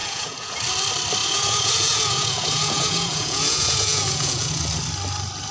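Electric motor and gearbox of a 1/10-scale RC rock crawler whining, the pitch rising and falling with the throttle as it climbs over a brick; it drops away near the end.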